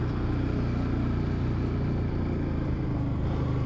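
Motorcycle engine running steadily at low road speed, heard from the rider's own bike, under a steady rush of wind and road noise.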